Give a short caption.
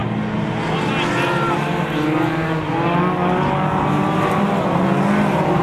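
A pack of hot rod race cars lapping an oval at racing speed, several engines running hard at once and rising and falling in pitch as they accelerate and lift through the bends.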